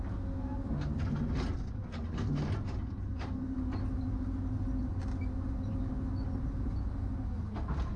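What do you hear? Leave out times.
Hydraulic excavator's diesel engine and hydraulic pump running under working load, heard from inside the cab; the engine's steady drone sags in pitch for a moment several times as the hydraulics take load.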